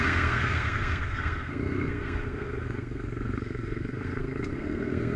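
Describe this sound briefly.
Stomp pit bike's small single-cylinder four-stroke engine revving up and down as it is ridden off-road, the pitch climbing and falling with each burst of throttle.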